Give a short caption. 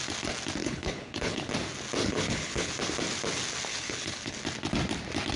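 The Batman 110-shot firework cake firing in rapid succession.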